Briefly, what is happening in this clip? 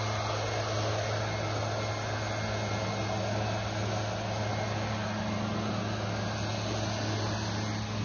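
Pressure washer at work: a steady engine hum under the hiss of water spray.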